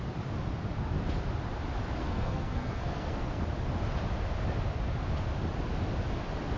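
Steady wind buffeting the microphone, with ocean surf washing in behind it.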